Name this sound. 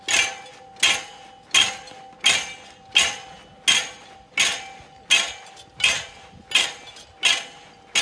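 metal strikes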